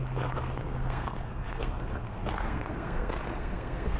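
Footsteps on gravel, irregular steps scuffing the loose stones.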